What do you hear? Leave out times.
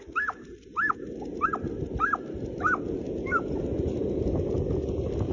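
Dog yipping excitedly.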